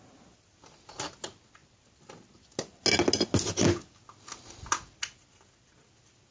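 Hollow plastic surprise eggs clicking and clattering against each other as a hand rummages through a bin of them. The clatter is loudest in a dense run of knocks about three seconds in, followed by a few lighter clicks as one plastic egg is pulled open.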